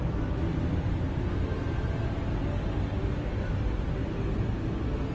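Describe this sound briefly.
Steady low rumble of background noise, even throughout, with no distinct knocks or footsteps standing out.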